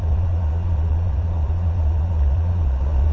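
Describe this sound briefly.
Steady low rumble of an idling truck engine, unchanging throughout.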